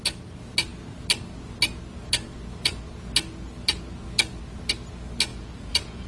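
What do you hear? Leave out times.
Quartz alarm clock ticking.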